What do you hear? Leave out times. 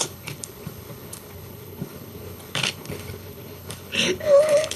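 Paper and plastic handling: a kraft-cardboard card mailer and clear plastic photocard sleeves rustling and crinkling, with scattered sharp clicks and taps as the cards are pulled out and set down.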